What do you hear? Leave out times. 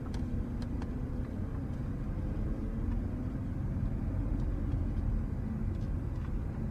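Steady low rumble of motor traffic, with engine tones slowly rising and falling as vehicles move past.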